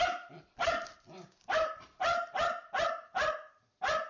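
Shetland sheepdog barking in a rapid series of short, high-pitched barks, about two a second: demanding barks in a tantrum over food.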